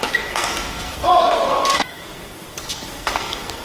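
Badminton rackets striking a shuttlecock in a rally, several sharp cracks. About a second in comes a loud burst of shouting voices, the loudest sound, which stops abruptly halfway through.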